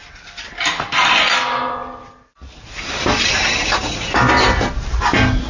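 Aluminium sheet bent by hand in a bench vise, giving a ringing metallic sound about a second in; after that a few sharp knocks and clatter as the bent sheet is handled.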